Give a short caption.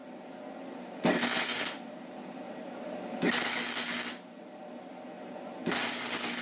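Wire-feed (MIG) welder laying beads on steel: a harsh, sputtering arc crackle in about seven separate runs.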